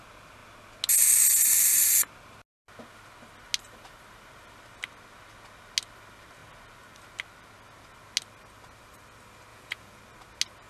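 Handheld ultrasonic device vibrating in a glass of water, giving a loud high hiss in two bursts of about a second each, with a short pause between. After that only a faint steady background with sharp single clicks about once a second.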